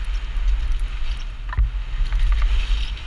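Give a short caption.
Wind buffeting a helmet-mounted action camera's microphone over the rolling noise of a mountain bike's knobbly tyres on a dry dirt trail, with scattered knocks and rattles from the bike over bumps.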